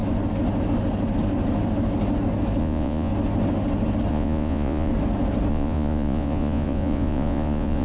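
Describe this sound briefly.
Loud, steady, unchanging low machine-like drone.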